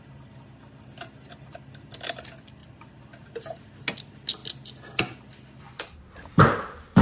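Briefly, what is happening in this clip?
Hand tools clicking, clinking and tapping against the metal parts of a snowmobile engine during disassembly, in scattered strokes.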